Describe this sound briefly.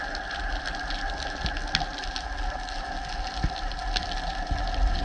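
Underwater sound picked up by a diver's camera: a steady mechanical hum holding two pitches, with scattered faint clicks through the water.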